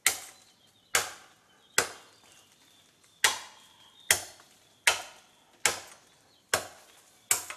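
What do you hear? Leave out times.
A machete chopping into a bamboo stem.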